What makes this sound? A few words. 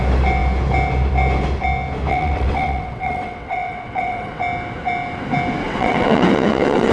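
level crossing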